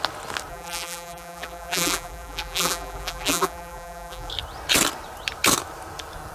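Dry wood cracking: about five sharp cracks at uneven intervals, with a few lighter snaps between them.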